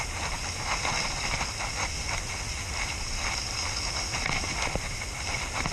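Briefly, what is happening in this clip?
Skis sliding slowly over snow, a soft steady hiss.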